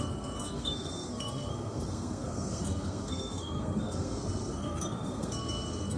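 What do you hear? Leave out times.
Wind chimes ringing, with short clear tones at several pitches sounding on and off, over a steady background hiss.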